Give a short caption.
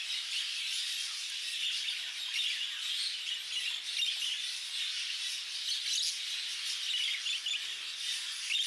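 A flock of English budgerigars chattering together: a dense, continuous, high-pitched twittering and warbling of many birds at once.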